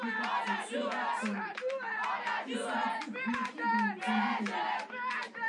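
Group war cry: a youth sports team chanting and shouting together in rhythm, with many voices at once and sharp claps or stamps keeping the beat.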